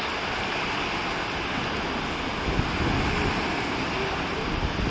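Surf washing on a rocky shore, a steady rush, with wind rumbling on the microphone.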